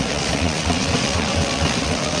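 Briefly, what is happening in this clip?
Football supporters' crowd chanting together in a stadium stand, a wavering held chant over a heavy, pulsing low rumble.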